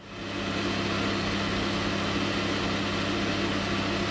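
Geared-head metal lathe starting up, the spindle coming up to speed within about half a second and then running steadily with a steady hum from the motor and headstock gearing.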